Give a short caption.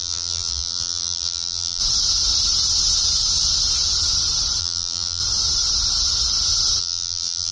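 Dense chorus of periodical cicadas.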